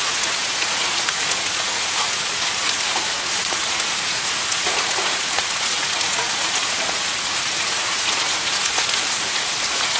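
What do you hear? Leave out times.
Steady rain falling: an even hiss dotted with small drop ticks.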